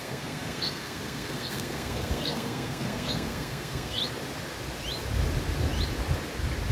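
A small bird calling, one short high chirp repeated about every second, faint over a quiet outdoor background. A low rumble on the microphone joins near the end.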